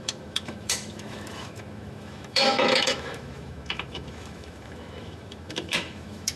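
Metal tool clicks and clatter as a socket on an extension and a preset click-type torque wrench tighten the front differential drain plug to 52 foot-pounds. The loudest clatter comes about two and a half seconds in, and a quick run of four sharp clicks comes near the end.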